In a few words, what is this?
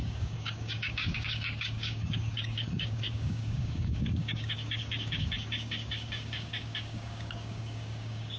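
animal chirping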